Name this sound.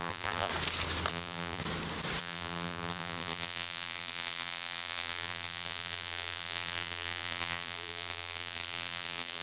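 sizzling food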